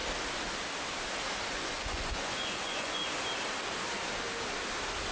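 Steady rush of a 90-foot waterfall falling over limestone cliffs, an even, unbroken hiss with no pauses.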